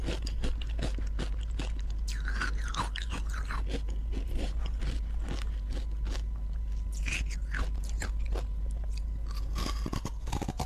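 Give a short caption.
Ice cubes dusted with matcha powder being bitten and chewed close to a lavalier microphone: a steady run of irregular sharp cracks and crunches.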